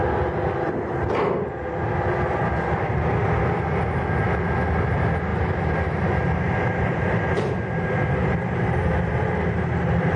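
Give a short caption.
Car ferry MV Loch Buie under way: her diesel engines drone steadily with a layered hum of engine tones.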